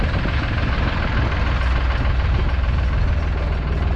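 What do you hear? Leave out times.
Small fishing boat's motor idling, a steady low rumble with a fine regular pulse, under a constant rushing noise of wind and sea.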